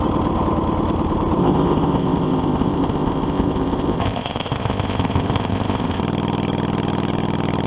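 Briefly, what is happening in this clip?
Predator 670cc V-twin engine of a Yerf Dog 3203 go-kart running steadily at a constant pitch.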